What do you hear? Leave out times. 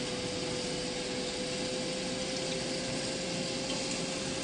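Kitchen faucet running, its water splashing over a kitten's fur and hands into a stainless steel sink: a steady rush with a constant hum beneath it.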